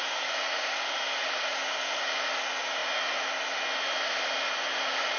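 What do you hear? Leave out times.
Heat gun blowing hot air steadily over a phone screen to soften its adhesive, with a faint steady hum beneath the rush of air.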